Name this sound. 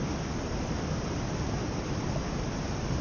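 stream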